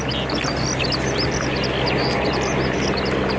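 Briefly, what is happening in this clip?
Continuous rapid chirping birdsong over the steady low drone of a taxiing Boeing 767-300's jet engines at idle.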